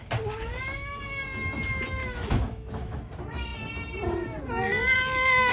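Domestic cats meowing: a long, drawn-out meow, a few shorter meows, then a louder meow near the end.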